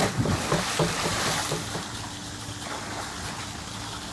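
A person landing a cannonball in a swimming pool: one loud splash about a quarter second in, followed by a few smaller slaps and water churning that dies away over about two seconds.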